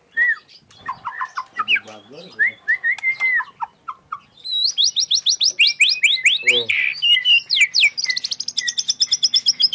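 Young white-rumped shama (murai batu) singing: varied whistled phrases at first, then from about five seconds in a rapid burst of sharp descending notes running into a fast, even trill of repeated high notes.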